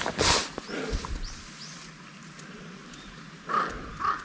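A crow cawing in a series of evenly spaced calls, about two a second, starting near the end. Earlier there is a brief rustle about half a second in and faint high bird chirps.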